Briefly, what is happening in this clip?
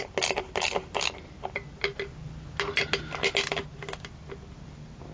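Sharp metallic clicks and clinks of hand tools and bolts working on a Honda Z50 wheel hub, coming in scattered clusters of quick taps.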